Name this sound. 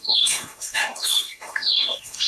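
chirping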